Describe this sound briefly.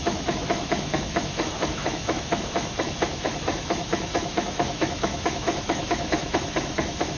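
Small model steam engine built from a KLG spark plug, running on compressed air.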